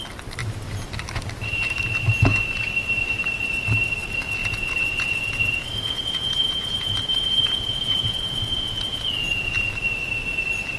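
A steady high-pitched whine that breaks off for about a second near the start, then returns and shifts up and down in pitch a couple of times, over light footsteps and soft taps of someone walking through the compartments.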